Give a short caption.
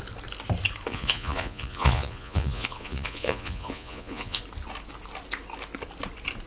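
Two people eating rice and curry with their hands: chewing, mouth and lip smacks, and fingers mixing wet rice on the plates, as a stream of small irregular clicks.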